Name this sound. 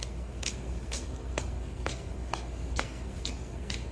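clicks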